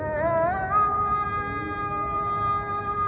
Marina Kalkan, Turkey - 915b Muezzin call to prayer (late evening)
Recording of a late evening call to prayer.
AB stereo recording (17cm) made with Sennheiser MKH 8020 on Sound Devices MixPre-6 II.
Antalya, Akdeniz Bölgesi, Türkiye, 21 September